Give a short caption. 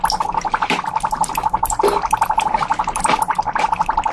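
Dry ice in a glass dish under a bamboo mat making a steady buzzing hum as it sublimates, with scattered crackles and ticks.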